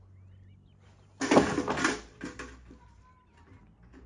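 Wooden feed trough knocked over by a calf, falling to the ground with a loud clatter about one and a half seconds in, followed by a few lighter knocks.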